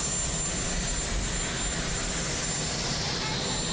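Aircraft turbine engine running steadily on an airfield: a thin high whine over an even rushing noise and low rumble.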